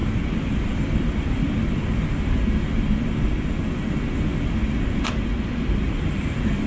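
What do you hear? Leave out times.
Steady low rumble of an Airbus A380 airliner in flight, heard from inside the cabin.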